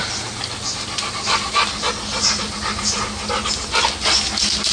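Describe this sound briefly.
Two dogs panting and scuffling as they wrestle and mount each other.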